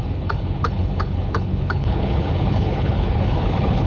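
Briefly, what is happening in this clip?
Semi-truck's diesel engine idling, heard from inside the cab.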